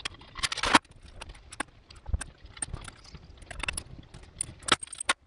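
Metal hand tools clinking and clicking as a socket extension and ratchet are handled, in sharp irregular knocks with a louder rattle about half a second in.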